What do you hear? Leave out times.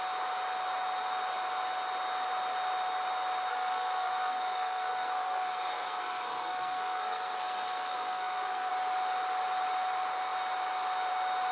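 KAKA-F001 coffee bean cooler's electric fan running steadily, with a steady whine over a rush of air drawn through the mesh roasting drum sitting in its bowl.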